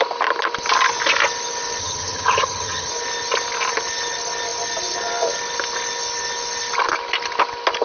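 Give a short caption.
Heat gun blowing.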